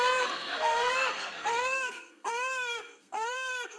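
Newborn baby crying: five short wails in a steady rhythm, about one every 0.8 seconds, each rising and then falling in pitch. This is the first cry just after birth.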